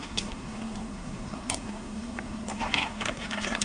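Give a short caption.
Sipping from a styrofoam cup and chewing: scattered small mouth clicks and smacks over a steady low hum inside the truck cab.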